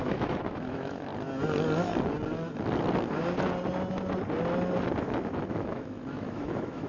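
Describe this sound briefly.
A 125cc dirt bike engine revving up and down as it is ridden hard along a trail, its pitch rising and falling again and again, with wind rushing over the microphone.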